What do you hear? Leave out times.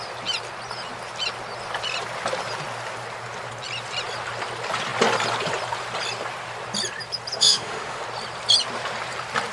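Birds calling, with a few quick runs of high chirps, over a steady rushing noise.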